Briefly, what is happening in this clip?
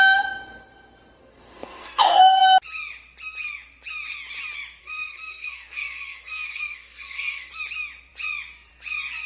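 Black-and-white ruffed lemur calls.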